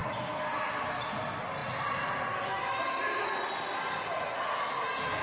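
A basketball game in a gymnasium: a ball bouncing on the court amid crowd chatter, with short high squeaks scattered through it.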